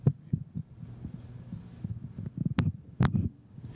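Handheld microphone being handled as it changes hands between panelists, giving a few short thumps and knocks, two louder ones near the end, over a steady low hum from the sound system.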